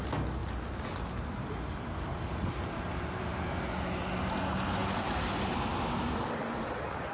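Motor-vehicle traffic: a low engine hum comes in about two and a half seconds in and swells over the steady traffic noise, then eases off before the end, as a vehicle passes.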